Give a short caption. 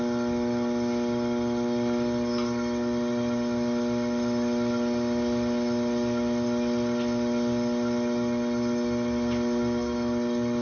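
Electric pottery wheel's motor humming steadily as the wheel spins.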